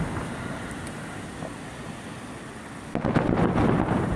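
Aerial fireworks display. The sound of earlier bursts fades over the first three seconds. Then, about three seconds in, a rapid volley of shell bursts sets in: many sharp bangs and crackles close together.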